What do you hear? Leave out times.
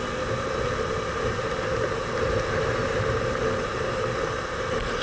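Steady drone of a vehicle driving, engine hum and road noise heard from on board.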